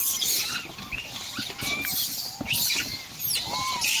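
A troop of rhesus macaques feeding on scattered apples amid packing paper and straw: many short, high chirping calls, with a few brief rustles and crackles.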